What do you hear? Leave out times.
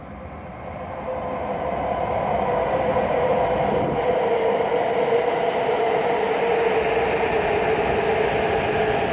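W7 series Shinkansen train pulling into the platform and braking.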